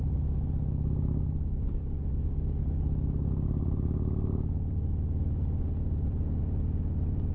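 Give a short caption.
Harley-Davidson Street Glide's V-twin engine running steadily under way.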